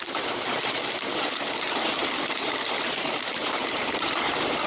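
Heavy wind-driven rain pelting a vehicle, heard from inside: a dense hiss crowded with sharp patters and ticks, with one louder hit about four seconds in.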